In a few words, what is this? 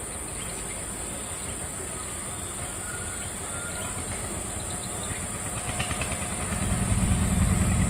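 engine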